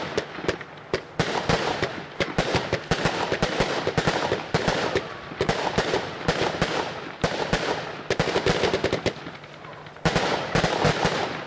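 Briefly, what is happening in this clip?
Lesli Thunderblock 100 firework cake firing in rapid runs.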